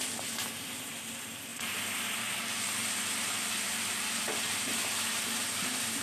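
Sliced onions sizzling in hot oil in a kadai, being fried until browned while a wooden spatula stirs them. One sharp tap about one and a half seconds in stands out above the steady sizzle.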